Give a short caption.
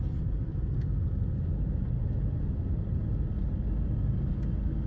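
Steady low rumble of road and engine noise inside a moving car at highway speed.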